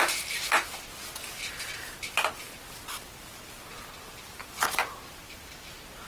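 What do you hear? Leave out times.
Sharp plastic clicks and knocks from a Fisher-Price Jumperoo baby bouncer as the baby moves in it.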